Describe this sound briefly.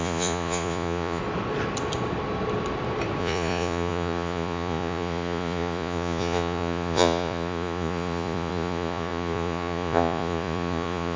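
Scattered sharp metallic clinks and taps of tongs and a metal pipe being picked up and set down on a firebrick brazing bench, over a steady workshop hum.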